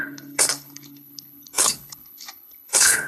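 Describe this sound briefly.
Daisy Airstrike CO2 airsoft pistol emptying its 12-round magazine at cans and a water-filled bottle.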